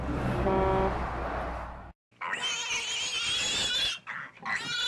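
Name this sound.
pig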